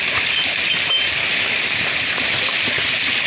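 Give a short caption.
Two dogs moving about in dry leaf litter: scattered rustles and small cracks over a steady outdoor hiss.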